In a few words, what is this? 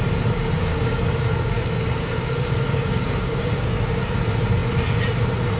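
cricket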